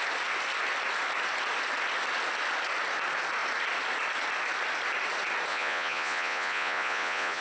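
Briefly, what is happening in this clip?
Audience applauding.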